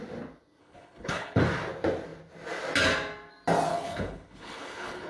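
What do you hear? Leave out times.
Kitchenware being handled on a countertop: plastic and metal bowls and a stainless steel pan set down and shifted, giving irregular knocks and scraping.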